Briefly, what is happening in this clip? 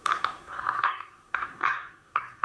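Irregular clicks, rattles and short scrapes of hands handling the grip of a Revue Super 8 Pocket Sport camera: the battery cover at its base is worked loose and taken off, the small cover plate is set down, and the batteries inside are handled.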